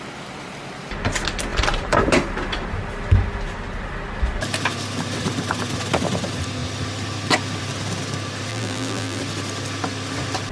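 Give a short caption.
Food-prep handling sounds over several cuts: many light clicks and knocks of utensils against a ceramic bowl, ending with a wooden spatula mixing thick Greek yogurt with blueberries in the bowl. A steady low hum runs under two of the stretches.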